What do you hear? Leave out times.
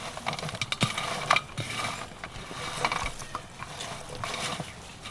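Crisp fried potato fries being tossed by hand in a metal tray to coat them with spice: an irregular rustling clatter of fries rubbing together and against the metal, with scattered light clicks.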